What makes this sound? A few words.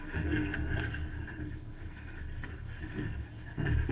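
wind noise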